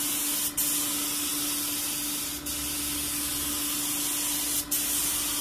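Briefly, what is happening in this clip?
DeVilbiss GTi Pro gravity-feed spray gun hissing steadily as it atomises blue 2-pack base coat, the air dropping briefly between passes.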